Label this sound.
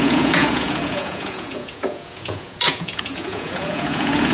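wood lathe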